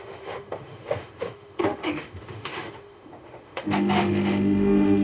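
Scattered knocks and handling noises as a plastic bottle is used to top up the water trough of a Record Power WG200 wet stone sharpener. About three and a half seconds in, the sharpener's motor is switched on and runs with a steady hum as the stone turns.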